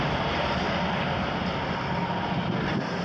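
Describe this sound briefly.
Cat 352 hydraulic excavator's Cat C13 diesel engine running steadily with a low hum as the machine swings its boom and bucket.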